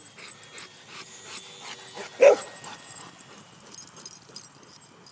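A dog barks once, short and loud, about two and a half seconds in, over faint rustling and scuffling.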